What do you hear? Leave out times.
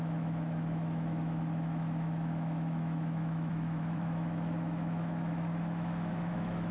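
A powered parachute's engine and pusher propeller run at a steady cruise power, heard from on board as a loud, even drone with the rush of air over the cart.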